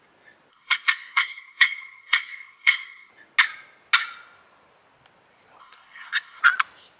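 Wooden turkey box call yelping: a run of about eight sharp yelps, then two more short notes near the end. It imitates a hen turkey to call in a gobbler.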